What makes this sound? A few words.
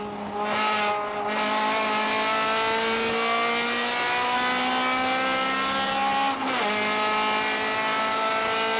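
race car engine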